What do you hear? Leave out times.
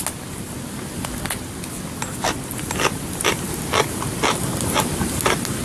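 Wood fire crackling, with sharp irregular pops from the burning split firewood.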